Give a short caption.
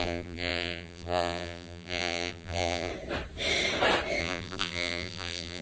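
A woman breathing hard while she catches her breath after a set of banded squats.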